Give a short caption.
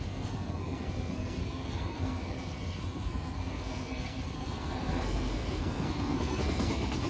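Union Pacific freight train's autorack cars rolling past, with a steady rumble of steel wheels on the rails.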